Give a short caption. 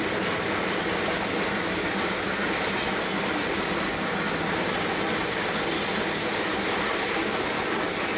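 A long loaded freight train's hopper and tank cars rolling past on the rails, giving a steady wheel noise that does not change much.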